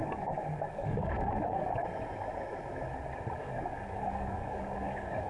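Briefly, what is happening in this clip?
Steady underwater ambience as heard through a diver's camera.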